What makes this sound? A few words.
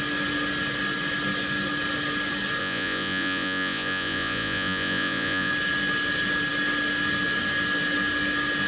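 motor hum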